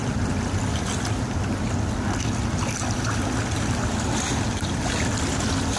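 Steady low rumble of wind buffeting the microphone by open water, with a faint steady low hum underneath and a few faint ticks.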